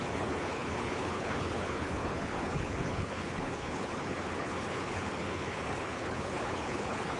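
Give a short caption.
Wind buffeting the microphone in uneven gusts over a steady rush of sea and surf.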